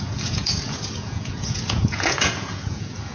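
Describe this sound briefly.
A few sharp clicks and knocks, four in all, over a low steady rumble.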